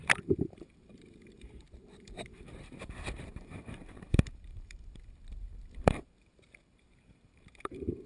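Water sloshing and rushing around a handheld camera at and just under the sea surface while a snorkeler swims, with a few sharp clicks or knocks on the camera, the loudest near the middle and about five and a half seconds in.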